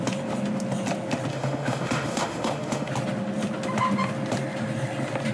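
Cheese being grated on a stainless steel box grater standing on a plastic plate: irregular scraping strokes and sharp clicks.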